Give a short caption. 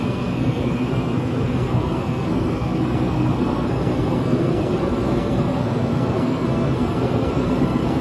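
Taiwan Railway EMU800 electric multiple unit rolling into an underground station with a steady motor hum.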